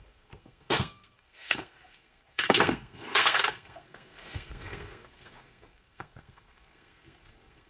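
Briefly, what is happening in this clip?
Small plastic one-handed bar clamps being released from a glued leather disc with sharp clicks and set down on a workbench with a clatter.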